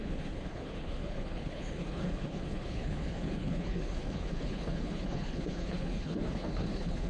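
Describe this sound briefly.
Jeep Wrangler JL driving on an off-road trail.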